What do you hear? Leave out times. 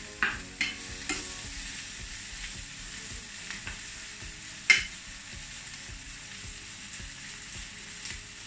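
Sliced yellow squash and onions sizzling steadily as they fry in butter and grapeseed oil in a skillet.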